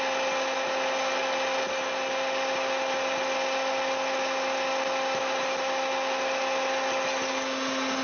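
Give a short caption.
Hot-air popcorn machine running: its fan motor gives a steady whine over an even rush of blown air.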